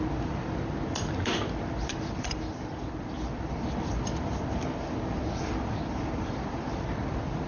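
A few sharp clicks and a brief rub from a primer container and its cap being handled, four in all between about one and two and a half seconds in, over a steady low room hum.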